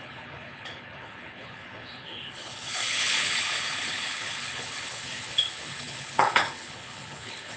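Thin egg-and-flour paratha batter hitting a hot kadhai, sizzling about two and a half seconds in, a hiss that slowly fades as it is spread. A few sharp knocks follow a couple of seconds later, the loudest sounds here.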